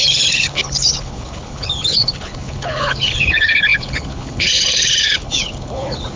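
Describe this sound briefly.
Gulls calling: about ten short, high, wavering squawks in irregular bursts, over a steady low hum.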